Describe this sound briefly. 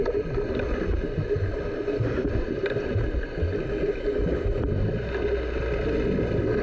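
Muffled underwater sound of a nearby boat's engine, a steady hum over a rumbling wash of water on the camera.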